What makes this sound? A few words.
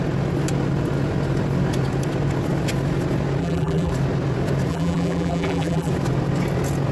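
hand tools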